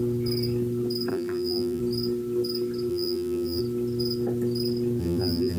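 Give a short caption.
Vintage Mistral Gyro Air box fan's electric motor humming steadily on its slow setting, just switched on.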